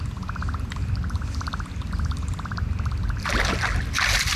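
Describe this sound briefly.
A largemouth bass striking a Whopper Plopper topwater lure.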